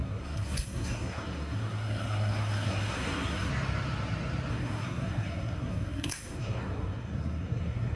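Zippo windproof lighter's hinged metal lid clicking open about half a second in, then snapping shut with a second sharp click near the middle, over a steady low hum.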